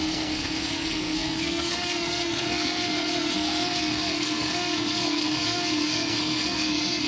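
An electric starter motor cranking over the freed-up AMC 304 V8, a loud, steady whine that holds one pitch throughout, with the engine spinning but not catching.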